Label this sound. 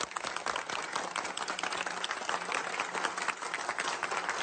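crowd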